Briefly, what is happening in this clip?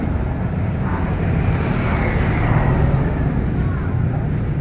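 Street traffic.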